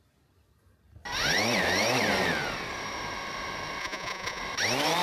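DJI Mavic 3 Pro drone's electric motors and propellers starting up: about a second in they rev up and down twice quickly, then settle into a steady whine at idle, and near the end the whine rises again as the motors spool up.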